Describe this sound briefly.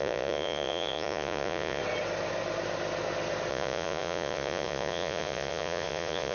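A fishing boat's engine and deck machinery run steadily, a loud unbroken drone of several level tones.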